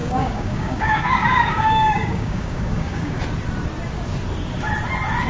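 Two faint, distant pitched calls over low background noise: one about a second in, lasting about a second, and another starting near the end.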